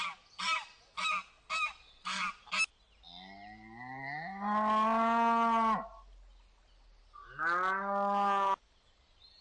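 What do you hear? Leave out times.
A string of animal calls: domestic geese honking in quick succession.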